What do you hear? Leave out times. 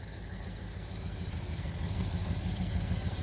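Carbureted car engine idling steadily on its first run after a timing chain replacement, with a low, even rhythm.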